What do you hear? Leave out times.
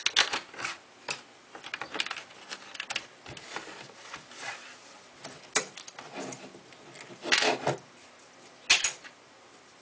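Plastic LEGO bricks being handled and pressed together: a scatter of sharp clicks and clatter.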